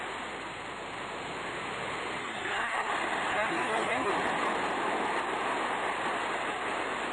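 Sea surf: an even rush of waves that eases slightly about a second in, then swells again and holds from about three seconds in.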